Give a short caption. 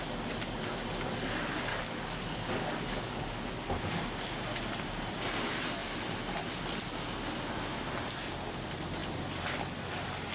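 Large debris fire burning under firefighters' hose streams: a steady rushing hiss of water spray and flames, with scattered crackles and pops, over a low steady hum.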